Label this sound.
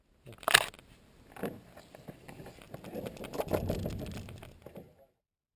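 camera noise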